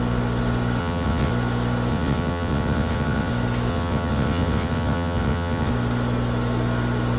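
Microwave oven running on heat: a steady low electrical hum with fan noise, and faint even ticks about four a second.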